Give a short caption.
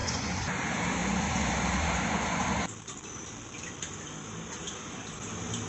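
Steady background hiss with no distinct event.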